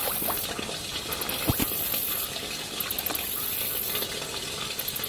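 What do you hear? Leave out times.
Fish feeding at the surface of a pond: scattered small splashes and plops in the water.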